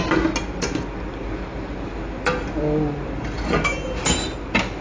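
Aluminium cooking-pot lid clinking and clattering against the pot as it is taken off, a series of sharp metal clinks.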